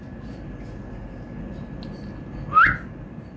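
A single short, loud whistle gliding upward, about two and a half seconds in, over quiet room tone with a faint steady high tone.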